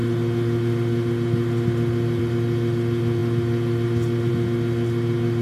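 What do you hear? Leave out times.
Steady, low droning hum made of several held tones, with a few faint soft knocks.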